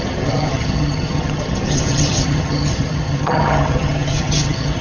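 A single sharp metallic knock with a brief ring as the aluminium hydraulic pump body is set down on the wooden workbench, with faint rustling of cloth and handling before and after.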